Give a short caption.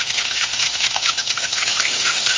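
Wire balloon whisk beating softened butter and granulated sugar in a glass bowl.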